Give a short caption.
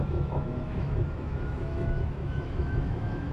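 Ride noise heard from inside an Alstom RegioCitadis tram under way: a steady low rumble of wheels on rail.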